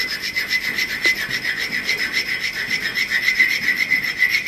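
A brass rod scraped rapidly back and forth on a polished granite surface, several strokes a second, with a high-pitched scraping ring, smearing brass onto the stone as a test patch.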